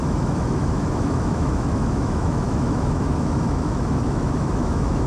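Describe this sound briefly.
Steady engine and rushing-air noise inside a jet airliner's cabin in flight.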